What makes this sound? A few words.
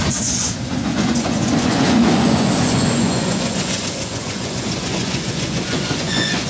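freight train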